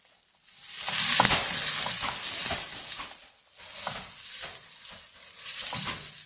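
Chopped red onions sizzling faintly in oil in an aluminium wok as a wooden spatula stirs them. The sizzle swells three times with the stirring strokes, with light scrapes and taps of the spatula against the pan.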